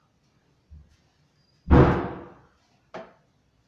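A loud knock about two seconds in that dies away over most of a second, then a sharper, shorter knock about a second later and another near the end: a metal wall-shelf frame being knocked into place against the wall.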